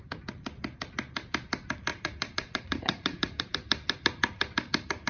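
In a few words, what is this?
paintbrush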